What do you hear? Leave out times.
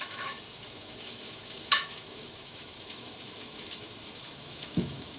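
Chicken, rice and vegetables sizzling steadily on a Blackstone flat-top griddle, with sharp metal clinks and scrapes of utensils against the cooktop.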